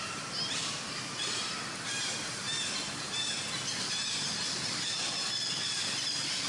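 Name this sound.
animal calls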